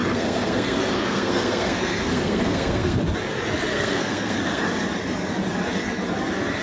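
Propane roofing torch burning with a steady rushing flame, heating a roll of 90-pound cap sheet to torch it down onto the roof.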